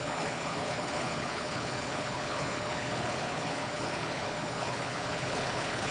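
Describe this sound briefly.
Concrete mixer truck's diesel engine running steadily.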